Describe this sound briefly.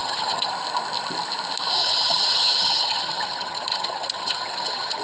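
Underwater sound through an action-camera housing: a scuba diver's regulator breathing.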